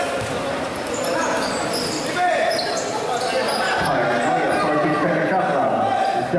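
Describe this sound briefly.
A basketball bouncing on a concrete court, with people's voices, shouting and chatter, going on throughout.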